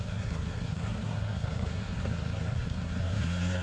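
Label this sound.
4x4 engine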